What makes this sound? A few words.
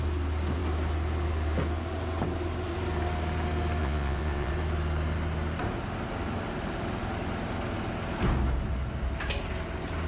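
backup alarm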